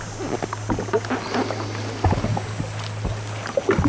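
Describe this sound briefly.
Water lapping and slapping against the hull of a small boat in irregular splashes and knocks, over a steady low hum.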